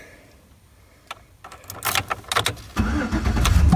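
A few clicks, then about three seconds in the Chevy Silverado's 5.3-liter V8 starts and settles into a steady idle.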